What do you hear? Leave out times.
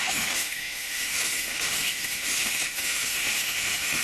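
Forest ambience: a steady high insect drone with scattered light clicks and rustles.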